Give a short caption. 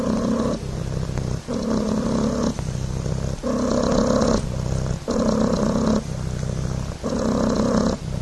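Devon Rex cat purring steadily.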